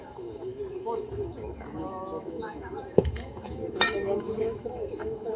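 Distant, indistinct voices of players with birds chirping repeatedly, and two sharp knocks a little under a second apart about three seconds in.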